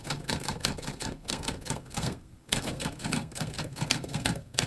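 Typewriter typing: a rapid, uneven run of key strikes with a brief pause about two and a half seconds in, stopping abruptly a little after five seconds.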